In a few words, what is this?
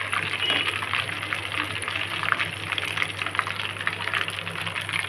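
frying oil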